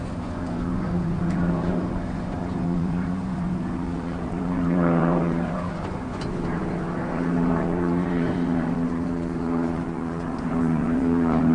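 A steady, pitched engine drone with a low rumble beneath it, which cuts off suddenly at the end.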